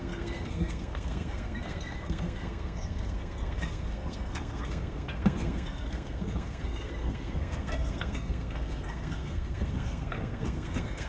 Wannsee, Berlin - marina, boats
Wannsee Berlin, marina, sailing boats, ringing rigs, a thunderstorm is approaching
(SD702, Audio Technica BP4025)